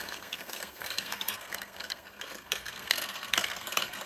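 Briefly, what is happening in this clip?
Plastic balls rolling and clattering along a plastic block marble-run track, a dense run of small clicks, over the steady running of the motorized spiral elevator that carries the balls back up.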